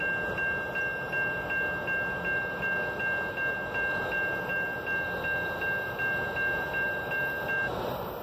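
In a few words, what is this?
crossing bell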